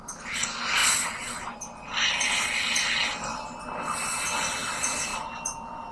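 A person's faint breathing near the microphone: a few soft, slow, noisy breaths, the fullest one about two seconds in.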